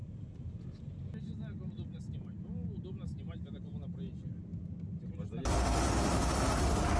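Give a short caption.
Shifting outdoor street sound with sudden changes: people's voices and vehicle engines.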